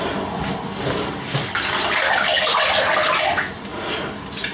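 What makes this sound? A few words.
water tap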